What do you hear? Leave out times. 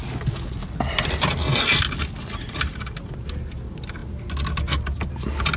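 Scattered light clicks, scrapes and rustles of gloved hands tugging a stainless braided brake line through the car floor and working its metal fitting up to a hydraulic handbrake's master cylinder.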